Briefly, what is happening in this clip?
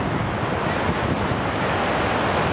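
Steady rush of water pouring over a low causeway from a reservoir, mixed with wind buffeting the microphone.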